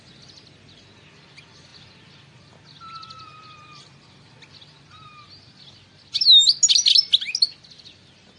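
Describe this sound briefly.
European goldfinch twittering with faint, high, repeated chirps and a few short sliding notes.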